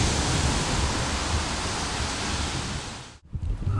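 A steady rushing hiss with a low rumble under it, easing off slightly and then cutting off suddenly about three and a half seconds in.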